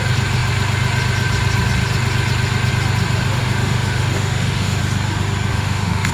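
Small engine of a portable drum concrete mixer running steadily at an even speed.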